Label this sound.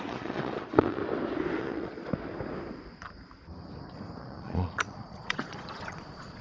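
shotgun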